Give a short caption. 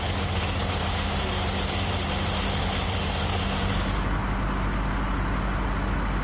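Steady low drone of engines running, with a thin high whine throughout.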